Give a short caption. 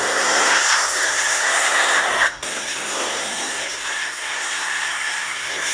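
Pressure washer spraying water onto porcelain patio slabs, a loud steady hiss.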